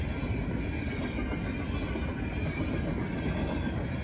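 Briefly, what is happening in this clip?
Freight cars of a fast Canadian Pacific train rolling past: a steady rumble of steel wheels on rail with a clatter of wheels over rail joints and a thin, steady high squeal.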